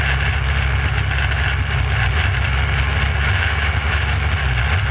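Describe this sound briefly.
Micro sprint car's engine running hard at racing speed, heard close from on board. The note holds steady for most of the time.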